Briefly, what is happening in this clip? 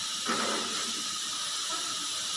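TIG welding arc on a thin 316 stainless steel pipe with argon shielding gas.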